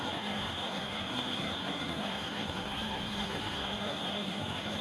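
Food processor running steadily, its blade grinding peanuts that have already turned oily into a paste on the way to peanut butter.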